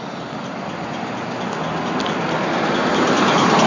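A car drawing close, its engine and tyre noise growing steadily louder.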